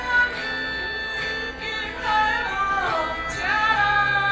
Ketagalan Boulevard, Zhongzheng District - Protest
Self-Help Association of speech, Sony PCM D50 + Soundman OKM II
Taipei City, Taiwan, August 2013